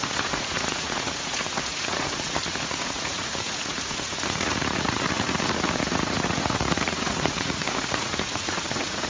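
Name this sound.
rain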